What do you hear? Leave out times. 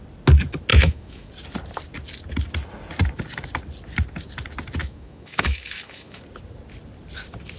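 Scattered knocks, clicks, scrapes and rustles of hands-on building work, irregular and mostly faint.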